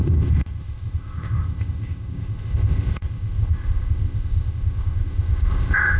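Insects, crickets among them, trilling steadily in the grass over a low rumble, with a short chirp near the end.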